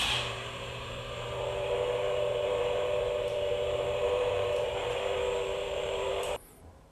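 Lightsaber-style effect: a rising whoosh as it switches on, then a steady electric hum that cuts off abruptly about six and a half seconds in.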